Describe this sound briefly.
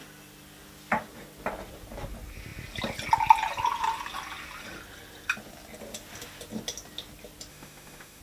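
A few light knocks and clinks as a drinking glass is handled at a kitchen cupboard.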